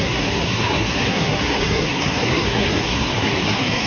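Steady, even ambient noise of a large airport terminal hall, with no voices or distinct sounds standing out.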